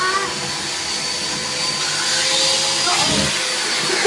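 Vacuum cleaner running steadily with a faint high whine, its hose held to a little girl's hair.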